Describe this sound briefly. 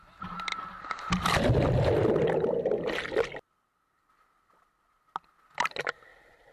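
Water rushing and sloshing around a rider on a water slide, picked up by a GoPro riding along.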